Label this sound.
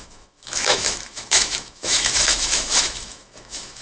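plastic wrap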